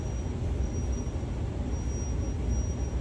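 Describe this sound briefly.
Delivery van's engine idling, a steady low rumble.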